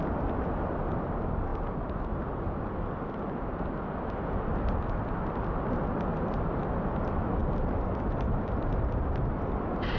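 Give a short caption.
Strong wind buffeting the microphone: a steady, heavy low rumble with no break.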